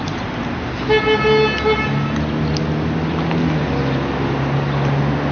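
A car horn toots for about a second, a little over half a second in, followed by the steady low hum of a vehicle engine running.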